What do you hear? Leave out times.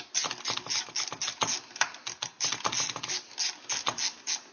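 Ratchet wrench clicking rapidly as its handle is swung back and forth, running in the crankcase bolts of a chainsaw crankcase.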